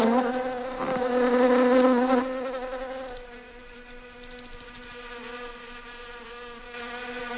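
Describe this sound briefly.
A fly buzzing in a steady drone with many overtones, its pitch wavering as it flies.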